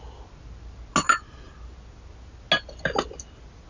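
Glass teaware clinking as a glass tea pitcher is set down and a tea strainer is laid on its rim: one clink at the start, a quick double clink a little over a second in, and a clink followed by several lighter ones near the end.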